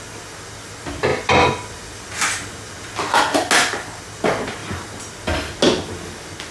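Kitchen clatter from cookware being handled: about ten sharp knocks and clicks of a wooden spoon, pots and a plastic tub, starting about a second in, the loudest knock about one and a half seconds in.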